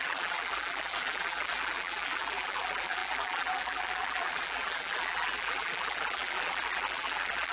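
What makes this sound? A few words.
applause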